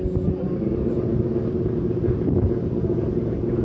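Several rallycross Supercars' engines running hard on the circuit, their mixed engine note holding a fairly steady pitch.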